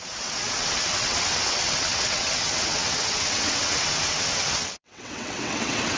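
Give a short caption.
Water spilling steadily over a pond's concrete overflow weir, a continuous rushing hiss.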